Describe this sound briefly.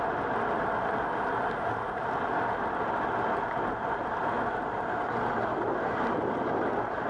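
Steady rushing noise of a moving bicycle ride: wind over the camera's microphone mixed with tyres rolling on a paved path, even in level throughout.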